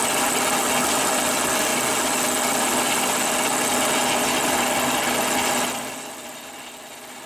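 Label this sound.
travel lift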